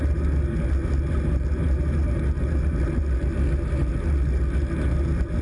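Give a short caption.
Steady, loud wind rush buffeting the microphone of a handlebar-mounted GoPro Hero 2 on a moving bicycle, heaviest in the low rumble.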